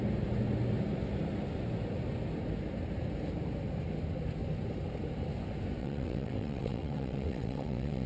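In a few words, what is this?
boat engine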